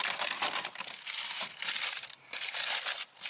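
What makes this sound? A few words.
paper bag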